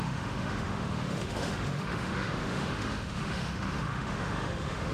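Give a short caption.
Dirt bike engines passing one after another, their pitch rising and falling as the riders throttle on and off.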